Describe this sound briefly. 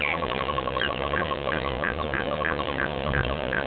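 Wild birds calling: many short, high calls over a fast, steady trill that runs on and off, with a faint steady hum underneath.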